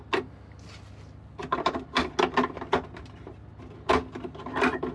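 Hard plastic parts of a toy snack maker clicking and knocking as a piece is worked and locked into place: a string of sharp separate clicks, bunched in the middle and again near the end.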